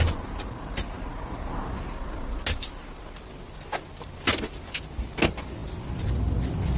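Metal clicks and clinks from a screwdriver and clips being worked on a car driveshaft's CV joint held in a vice, to take off the boot clips. A handful of sharp clicks over a low handling rumble, the loudest about two and a half seconds in.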